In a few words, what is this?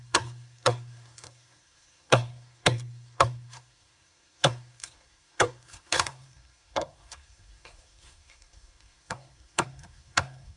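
machete chopping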